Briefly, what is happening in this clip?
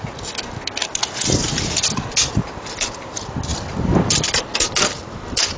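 Irregular sharp clicks and rattles of a metal tape measure being handled against a wooden clock case.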